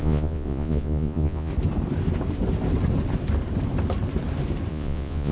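Wind buffeting the microphone and water rushing past the hull of a sailing yacht heeled hard over in rough seas, with scattered knocks and clicks.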